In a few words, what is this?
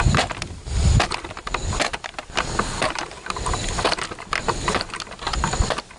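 laptop stomping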